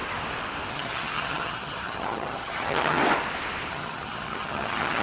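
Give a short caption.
Small waves breaking and washing up the beach.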